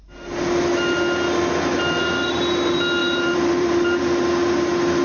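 Heavy road-construction machinery running with a steady engine hum and a reversing alarm beeping about once a second. The noise comes in abruptly just under half a second in.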